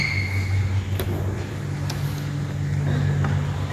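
A steady low hum, with a brief high-pitched tone just after the start and two sharp clicks about one and two seconds in.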